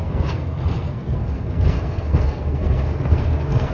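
Road and engine noise heard inside a motorhome's cab while cruising along a paved road: a steady low rumble.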